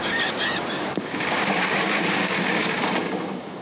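Night-time ambience: a quick series of high, wavering chirps in the first second, a sharp click about a second in, then a low steady hum that fades toward the end.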